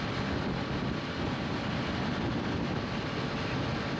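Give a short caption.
Triumph Street Triple RS motorcycle cruising at a steady speed: its 765 cc three-cylinder engine drones evenly under heavy wind rush over the microphone.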